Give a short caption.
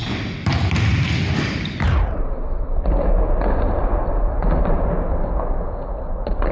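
Basketballs bouncing on a hardwood gym floor.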